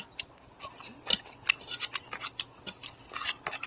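Mouth chewing Maggi noodles and fried egg: a run of irregular, sharp, wet clicks and smacks.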